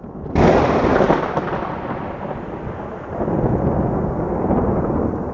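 A thunderclap. A sharp crack comes about half a second in, then a long rolling rumble that swells again midway and slowly fades.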